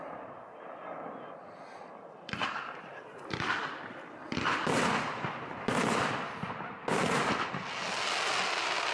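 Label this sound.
fireworks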